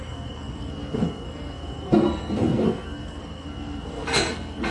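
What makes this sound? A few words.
pouring water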